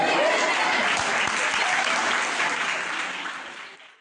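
An audience applauding, with some voices mixed in; the clapping fades out near the end.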